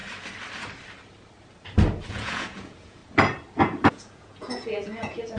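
Wood-burning stove being tended to get the fire going: a soft hiss of air at first, then sharp metallic knocks about one and a half and three and a half seconds in, with a couple of small clinks.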